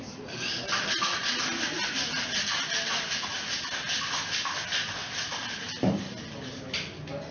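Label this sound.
cocktail shaker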